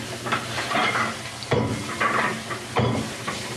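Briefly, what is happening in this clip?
Hand dishwashing: running or spraying water with dishes and utensils clinking and knocking.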